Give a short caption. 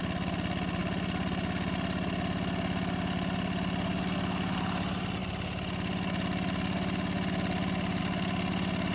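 Engine of a two-wheel hand tractor (motor plough) running steadily under load as it pulls steel mud wheels through a flooded rice paddy.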